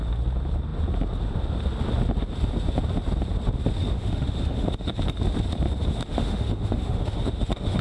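Vehicle accelerating and driving fast along a gravel lane, engine and tyre noise under heavy wind buffeting on the microphone, with a rapid clatter of hits as the side-mounted welded grass cutter and the body thrash through tall grass and gravel from about one and a half seconds in.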